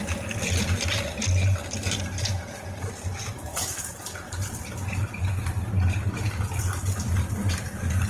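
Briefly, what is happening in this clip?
Battery-powered toy train on plastic track: a steady small-motor hum with the rattle and clatter of wheels and wagons loaded with steel drink cans.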